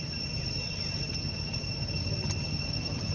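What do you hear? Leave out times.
Steady, high-pitched insect drone with a continuous low rumble underneath.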